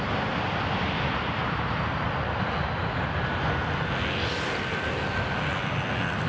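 The twin IAE V2500 jet engines of an Airbus A321-231 make a loud, steady noise as the airliner slows on its landing roll just after touchdown.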